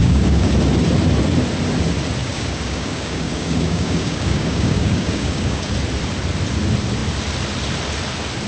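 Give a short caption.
Thunder over steady heavy rain.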